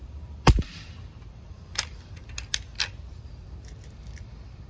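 Break-barrel .177 air rifle (Umarex Heckler & Koch MP7) firing a lead pellet: one loud sharp shot about two-thirds of a second in, with a quick second crack right behind it and a brief ring. A few smaller sharp clicks follow around two to three seconds in.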